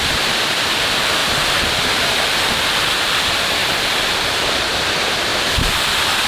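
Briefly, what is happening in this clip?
Waterfall: a steady rush of falling water.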